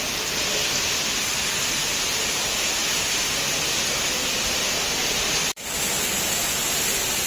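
Heavy rain falling steadily, a dense even hiss. The sound drops out for an instant about five and a half seconds in, then the rain carries on unchanged.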